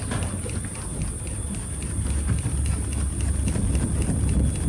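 Wood fire crackling in the firebox of a masonry cooking stove as it is fanned with a woven bamboo fan, many small irregular pops over a low rush of air and flame.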